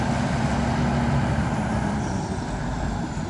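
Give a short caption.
Heavy diesel engine of earthmoving machinery running under work, its pitch rising and falling several times.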